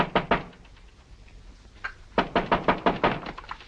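Knuckles rapping on a glass-paned door: a few quick raps at the start, then a longer run of rapid raps about two and a half seconds in.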